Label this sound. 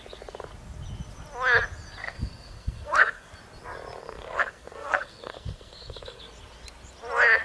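frog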